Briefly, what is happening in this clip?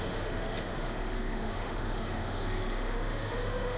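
John Deere 7800 tractor's six-cylinder turbodiesel engine running steadily under way, heard from inside the cab.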